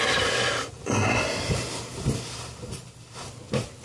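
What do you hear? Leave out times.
Short noisy breaths through the nose, mixed with a few small clicks and knocks from handling objects.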